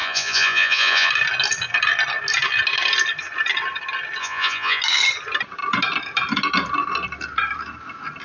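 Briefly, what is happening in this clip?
Marbles rolling and clattering in quick succession along a wavy wooden marble-run track, a dense run of clicks and rattles.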